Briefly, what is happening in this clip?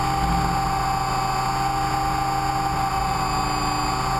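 Align T-Rex 550E electric RC helicopter heard from its onboard camera: the brushless motor and rotor keep up a steady high whine made of several tones.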